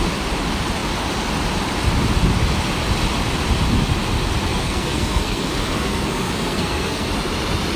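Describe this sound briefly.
River rapids rushing steadily.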